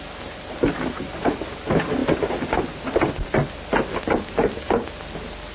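Horses' hooves clopping along the trail, irregular clops about two or three a second, over the steady hiss and hum of an old film soundtrack.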